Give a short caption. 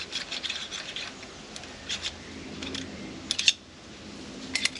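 Brake pipe being pulled through a hand pipe-straightening tool set to 5 mm: repeated short bursts of metal rubbing and scraping as the pipe is drawn through the tool.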